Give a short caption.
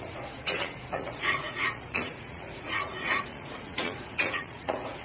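Kitchen utensils knocking and clinking against dishes and cookware.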